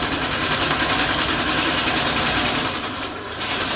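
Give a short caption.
Bench drill press running with a steady motor hum while the bit cuts through a metal part.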